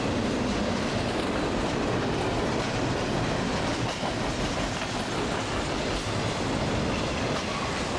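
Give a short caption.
Freight train locomotives sounding a sustained multi-tone horn chord as they approach and pass.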